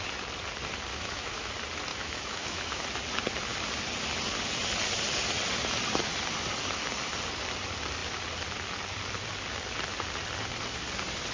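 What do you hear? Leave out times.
Steady rain falling, with scattered sharp drop ticks.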